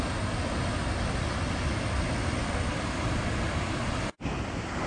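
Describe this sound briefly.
Steady rush of fast-flowing water, river rapids or a waterfall.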